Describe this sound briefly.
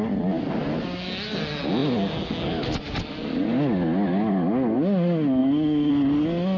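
Dirt bike engine revving hard, heard from the rider's helmet camera, its pitch repeatedly climbing and dropping as the throttle opens and closes along a trail.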